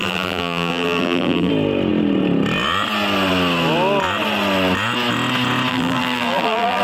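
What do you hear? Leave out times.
Yamaha RX two-stroke single-cylinder motorcycle being kick-started.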